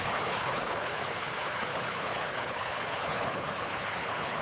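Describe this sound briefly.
Southwest Airlines Boeing 737 landing.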